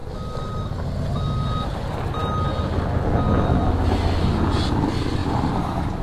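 Backup alarm on snow-removal equipment beeping about once a second, one steady tone, as the machine reverses, over the low steady running of a loader's engine. The beeps drop out briefly about four seconds in.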